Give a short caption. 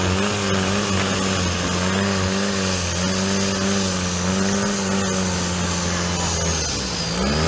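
Longtail racing boat's engine running hard under throttle.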